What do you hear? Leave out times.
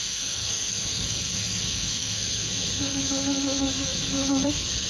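Steady chorus of grass insects such as crickets, shrilling high.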